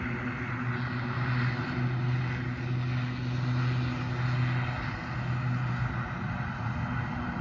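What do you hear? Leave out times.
Twin-turboprop air tankers, CAL Fire S-2T Trackers, running on the runway: a steady propeller drone with a low hum.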